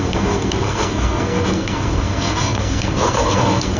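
Stylus writing on a tablet: light scratches and small taps as words and an underline are handwritten, busiest about two and a half to three and a half seconds in, over a steady low background hiss.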